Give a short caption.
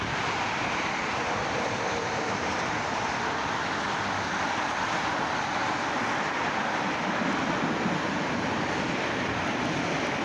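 Steady traffic noise from a multi-lane expressway, cars and trucks passing continuously.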